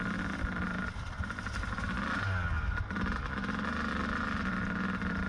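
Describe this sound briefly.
Kawasaki KDX220 two-stroke single-cylinder dirt bike engine under the rider, revving up and down continuously as it is ridden along the trail.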